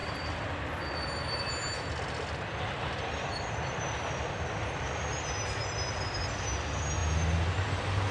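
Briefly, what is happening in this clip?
Freight train rolling slowly past: a steady rumble of the locomotive engines and the wheels on the rails, with short high wheel squeals on the curve.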